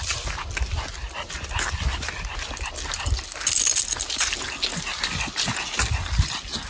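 Footsteps crunching through dry fallen leaves, irregular crackling strokes, with a Pekingese's heavy breathing close by. A louder rustling crunch comes just past halfway.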